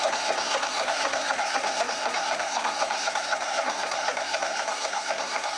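Kohler Command 23 HP V-twin (CV23S) lawn tractor engine cranked over steadily by its electric starter without starting, with an even, fast rhythm. This is a compression test on the starter-side cylinder, which builds to about 170 psi, a healthy reading.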